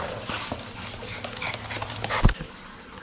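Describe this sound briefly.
Six-week-old cavapoo puppies barking and whimpering as they play, with many short clicks and taps as they move on a hard floor.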